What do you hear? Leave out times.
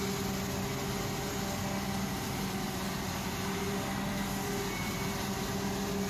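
John Deere self-propelled forage harvester running steadily while chopping maize, its engine and chopping drum giving a constant even-pitched drone, with the tractor pulling the trailer alongside.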